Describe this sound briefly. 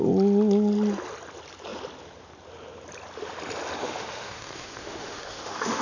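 Small waves washing in and draining back over a shingle beach, swelling and fading.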